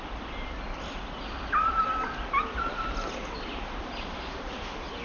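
Outdoor ambience with a steady low background, and a short whistled call about two seconds in: a quick rising note held briefly, then a second short rising note held.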